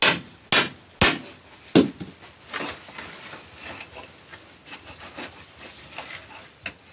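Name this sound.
hammer and chisel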